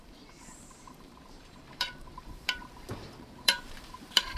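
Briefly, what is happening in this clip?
A long metal spoon stirring and turning rice and peas in a large aluminium pot.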